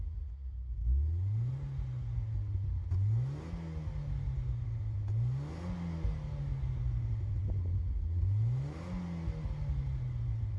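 Naturally aspirated 8-valve 2.3-litre four-cylinder engine of a 1992 Volvo 940, heard at the tailpipe, idling and revved four times. Each rev climbs quickly and falls slowly back to idle.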